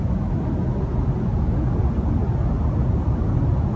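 Steady low outdoor rumble with no distinct events, the kind of low noise an open-air microphone picks up.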